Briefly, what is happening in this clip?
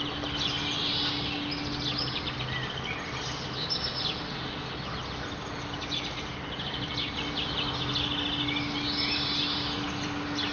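Several birds chirping and singing continuously.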